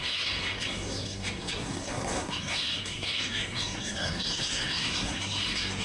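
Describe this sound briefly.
A flock of giant zebra finches calling continuously: a busy chatter of many short calls overlapping, with occasional wing flutters.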